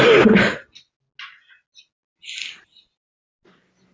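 A person clearing their throat into a microphone, a short two-part rasp right at the start, followed by a few faint small noises.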